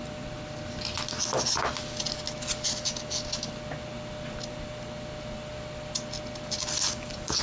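Small white two-pin plastic wire connectors being handled and pushed together: a few faint clicks and scratches about a second in, and again near the end, over a faint steady hum.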